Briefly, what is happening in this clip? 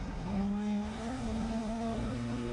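Renault Clio Williams rally car's 2.0-litre 16-valve four-cylinder engine heard from inside the cabin, running hard at high revs, its pitch rising and falling with the throttle and gears.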